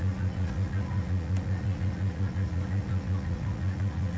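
Steady low electrical hum, with a quick regular pulsing in it, and a couple of faint computer-keyboard clicks near the start and about one and a half seconds in.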